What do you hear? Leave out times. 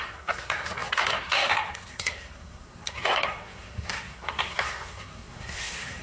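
Hard plastic toy police car being handled: scattered clicks, knocks and clatter of plastic as it is turned over in the hands and set down on a table.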